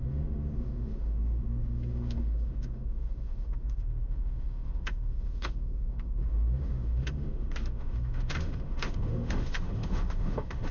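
A 1997 Jeep Wrangler TJ's engine running at low speed, heard from inside the cab as it crawls over a muddy, rough trail. Sharp knocks and rattles from the body and loose things in the cab come and go, growing more frequent in the second half.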